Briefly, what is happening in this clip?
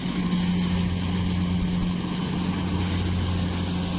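Kubota DC-70 Plus combine harvester's diesel engine and machinery running steadily as it cuts rice, a loud, even low drone.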